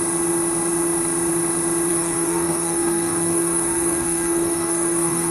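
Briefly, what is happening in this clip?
Drill press running with a steady whine while a spot drill marks hole positions in an aluminium block.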